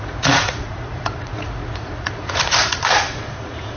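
Zuru X-Shot foam dart blaster firing once with a sharp snap about half a second in, then a few plastic clacks around the three-second mark as it is primed again for the next shot.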